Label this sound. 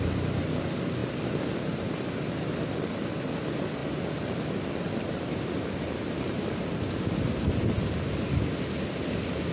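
rain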